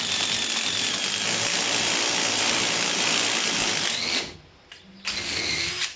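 Cordless impact driver turning a 10 mm combined drill-and-tap bit into a pre-drilled hole in a steel plate, cutting a thread, and stopping about four seconds in. A second short run of under a second follows about a second later.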